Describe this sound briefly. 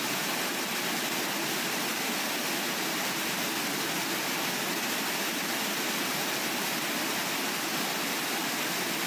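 Water from a small man-made waterfall rushing steadily down a rocky channel, an even, unbroken splashing hiss.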